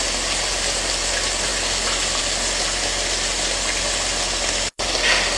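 Steady hiss of background noise with a low hum, cut off for a split second about four and a half seconds in and then resuming.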